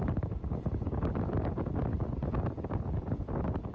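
Passenger train running at speed: a steady low rumble with dense, irregular clatter from the wheels and carriage, with heavy wind noise on the microphone.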